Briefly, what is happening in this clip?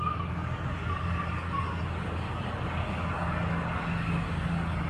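Steady outdoor background noise over a low, even engine hum from vehicles.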